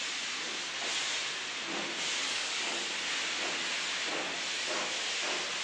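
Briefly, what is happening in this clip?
Steam locomotive No. 90 pulling away from the platform: a loud steady hiss of steam.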